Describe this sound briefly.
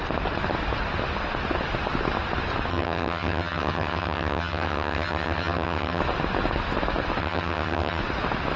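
Steady rain falling on a river's surface and on forest leaves: a dense, even hiss made of countless drops, with scattered sharper drips standing out.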